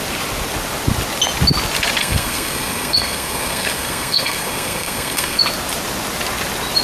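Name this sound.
animal call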